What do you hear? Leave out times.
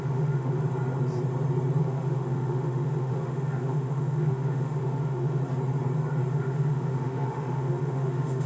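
A steady low hum from a car idling while stopped in traffic, unchanging throughout.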